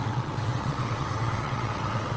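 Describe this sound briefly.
Heavy wrecker tow truck's diesel engine running steadily at a constant speed while it swings a crashed box truck on its underlift.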